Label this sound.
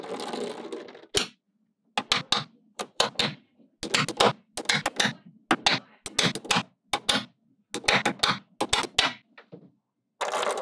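magnetic balls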